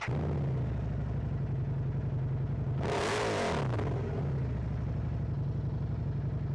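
Harley-Davidson Street 750's V-twin engine running through its stock exhaust, a steady low idle with one brief rev about two and a half seconds in. The sound cuts off suddenly near the end.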